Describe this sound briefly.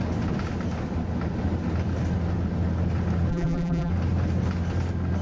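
Bus engine running on the move, heard from inside the passenger cabin.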